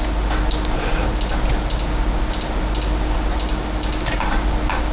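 Computer mouse clicks and keyboard key presses, irregular and sometimes in quick pairs, over a faint steady hum.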